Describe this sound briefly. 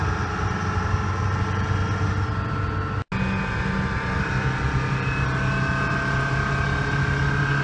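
Detroit Diesel engine of an FTF semi truck pulling on the road, heard from inside the cab as a steady drone with road and wind noise.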